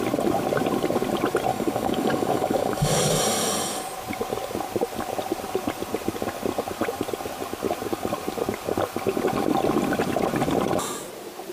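Scuba diver's regulator underwater: long stretches of crackling, bubbling exhalation, with a short hissing inhalation about two and a half seconds in and another brief hiss about ten and a half seconds in, after which the bubbling stops.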